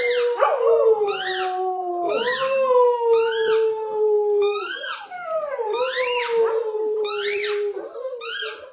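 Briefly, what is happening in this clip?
Husky puppies howling together.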